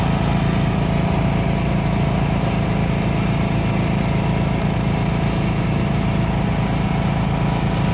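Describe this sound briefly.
An engine running steadily at constant speed, a loud, unchanging drone.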